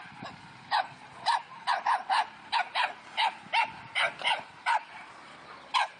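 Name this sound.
dog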